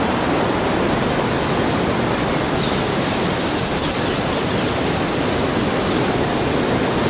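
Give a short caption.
Outdoor ambience.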